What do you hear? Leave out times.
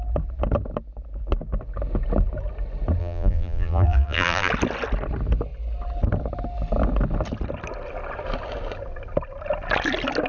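Underwater water noise picked up by the camera.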